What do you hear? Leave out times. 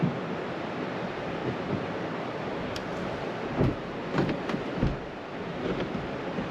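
River water rushing steadily, with a few soft, irregular knocks and clicks over it.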